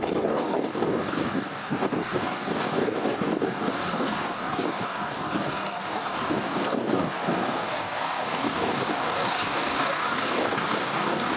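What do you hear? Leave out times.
Diesel engine of narrow-gauge locomotive 2921 001 running steadily close by.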